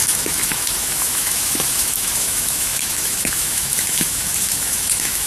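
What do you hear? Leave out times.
Water drops falling at irregular intervals onto wet fallen leaves, as soft ticks over a steady faint hiss.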